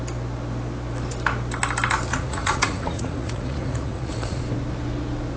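Computer keyboard being typed on: a short run of quick keystrokes from about one to three seconds in, with a few lone clicks around it, over a steady low hum.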